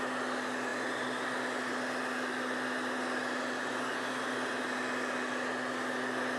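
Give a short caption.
Engine-driven mist sprayer blowing insecticide mist out of its nozzle.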